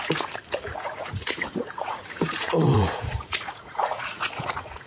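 Footsteps wading and splashing through ankle-deep floodwater, with uneven sloshes and splashes. About three seconds in, a person gives one short vocal sound that falls steeply in pitch, the loudest moment.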